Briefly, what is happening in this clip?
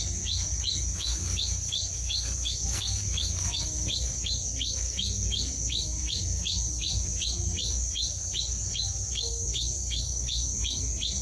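Tropical forest ambience.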